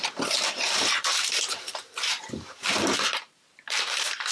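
Rustling and crinkling from a cardboard box and a plastic snack packet being handled, in irregular bursts, with a brief dropout about three and a half seconds in.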